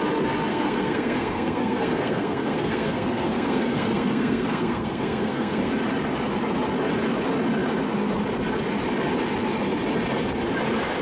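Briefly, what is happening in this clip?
Rajdhani Express coaches rushing past on the next track, a steady loud rumble and clatter of wheels over the rails.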